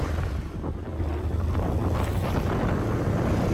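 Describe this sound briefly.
Pickup truck driving fast on a dirt road: a steady low rumble with tyre and gravel noise and wind buffeting the microphone.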